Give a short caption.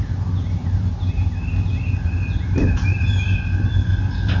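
Diesel engine idling with a steady low hum.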